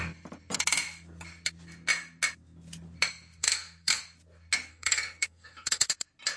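A small hammer repeatedly tapping the cast-iron gear case of a Rockwell UniDrill arm, in sharp ringing metallic strikes at an irregular two or three a second. The taps drive apart the two halves of the case, which the removed bolts no longer hold but tension pins still keep together.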